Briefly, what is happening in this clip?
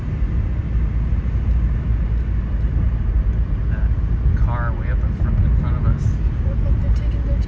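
Steady low rumble of a car driving along a paved road, heard from inside the cabin.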